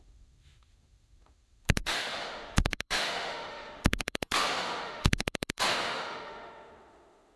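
H&K MP5 9mm submachine gun fired in full auto: four short bursts about a second apart, the first only a couple of rounds, each trailing off in a long echo. Firing stops after the fourth burst because the gun has jammed.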